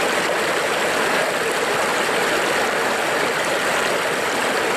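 Shallow rocky stream, water running steadily over and between boulders.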